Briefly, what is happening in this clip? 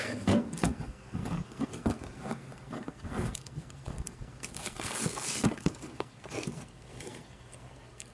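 Handling noise: irregular clicks, knocks and scrapes as a multimeter and its test leads are set up on a condenser's top panel, with rustling swishes from the camera being moved. A low steady hum runs underneath.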